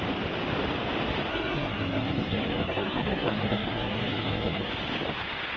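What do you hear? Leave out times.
Sea surf breaking and washing up the beach, a steady rushing noise, with wind buffeting the microphone.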